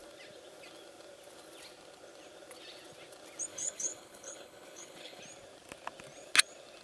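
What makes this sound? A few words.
rifle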